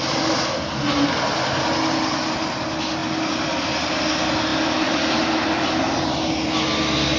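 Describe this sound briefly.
Ashok Leyland container truck's diesel engine running as the truck crawls past at low speed.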